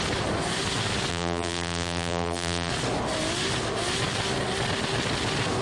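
Drift car engine running hard at high revs under sustained drifting, with tyre and wind noise over a bonnet-mounted camera; loud and steady, the hiss on top dipping briefly about once a second.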